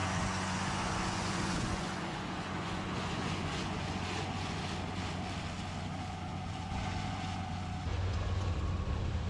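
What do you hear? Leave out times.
John Deere tractor engine running steadily as it pulls a rotary hay rake through cut triticale.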